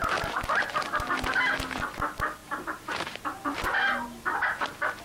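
Domestic hens calling during a pecking-order fight, with many short sharp clicks scattered throughout.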